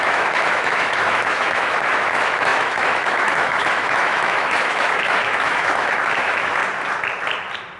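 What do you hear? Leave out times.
An audience applauding steadily.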